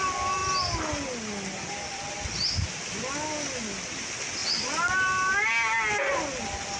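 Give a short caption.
Two domestic cats yowling at each other in a standoff: a series of long, drawn-out wails that rise and fall in pitch.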